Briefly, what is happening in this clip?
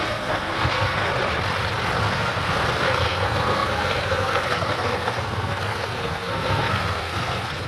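Steady loud rush of air driven into a charcoal fire in a clay drum oven, with a low hum underneath.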